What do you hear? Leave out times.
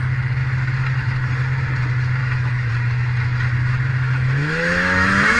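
1995 Polaris Indy 500 snowmobile's two-stroke engine running steadily while riding.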